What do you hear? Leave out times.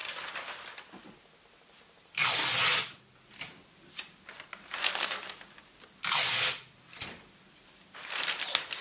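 Sheets of white newsprint packing paper crinkling and rustling as they are folded and pressed flat by hand around a large plate.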